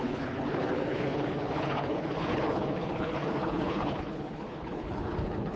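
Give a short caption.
A low-flying aircraft passing overhead.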